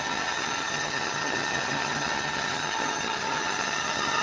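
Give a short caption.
Crankshaft grinding machine's abrasive wheel grinding the journals of a Massey Ferguson tractor crankshaft.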